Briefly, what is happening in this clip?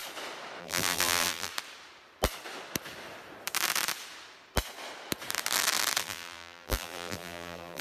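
A 200-gram consumer fireworks cake (Raccoon Fireworks Miles of Smiles) firing shot after shot.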